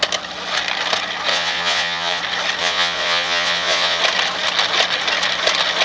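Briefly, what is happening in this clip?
Hand-cranked Trisonic manual VHS rewinder turning a tape's reels: a dense, irregular plastic rattling whir full of small clicks from the crank and gears.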